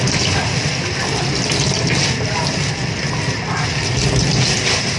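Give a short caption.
Tap water running into a stainless-steel sink and splashing as gloved hands rinse and squeeze ink-soaked pads under the stream.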